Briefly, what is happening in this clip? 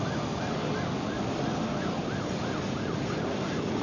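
Off-road vehicle engines running in a deep mud-water pit, a steady dense din.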